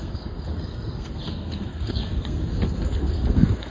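Footsteps on a concrete station platform, a few faint knocks over a steady low rumble that grows a little louder toward the end.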